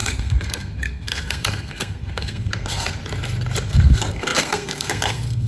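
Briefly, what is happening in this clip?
Cardboard box packaging rustling and clicking as a small die-cast toy road roller is pulled from its box and plastic tray, with its twist tie worked off.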